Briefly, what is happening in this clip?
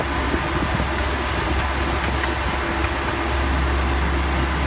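Miniature train's engine running with a steady low drone as the train rolls slowly along the track.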